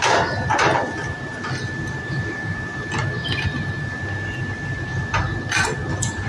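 Caged Fischer's lovebirds making a few short, sharp sounds, two close together at the start and two more about five and a half seconds in, over a faint steady high tone.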